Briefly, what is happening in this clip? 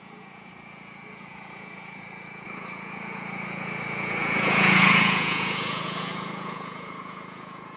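A motor vehicle approaches and passes by on the bridge.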